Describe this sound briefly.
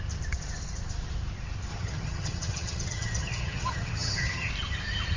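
Forest birds chirping and calling, many short chirps and whistles.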